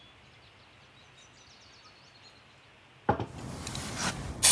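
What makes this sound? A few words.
spray paint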